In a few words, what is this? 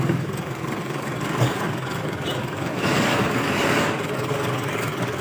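market ambience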